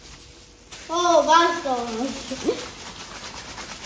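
A high-pitched voice making drawn-out, wordless sounds that bend up and down in pitch, starting about a second in after a quiet moment.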